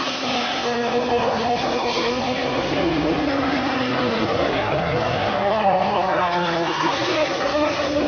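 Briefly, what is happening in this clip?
Several Formula 3 race cars' 3.4-litre V6 engines running at racing speed around the circuit, their notes overlapping. The pitches climb and drop as the cars go through the gears and pass by.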